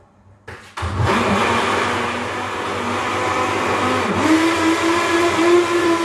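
Electric countertop blender switched on after a click about half a second in, then running loudly and steadily; its motor note dips about four seconds in and settles slightly higher.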